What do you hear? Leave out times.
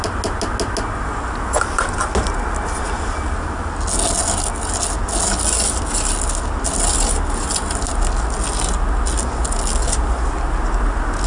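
Fine model-railway ballast trickling off a shaken teaspoon onto the track, a fast, even run of light ticks and grain patter.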